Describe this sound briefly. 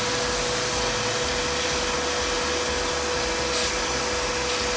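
Wabeco F1200 milling machine, converted to CNC, running under program control: the spindle turns at 8000 rpm with a steady high whine while the cutter feeds slowly along the Y axis, cutting a 1 mm deep slot.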